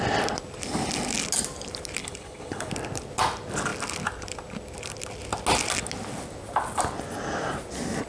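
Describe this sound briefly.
Small metal clicks and scraping of a pick and snap ring being worked into the groove of a motorcycle brake master cylinder bore.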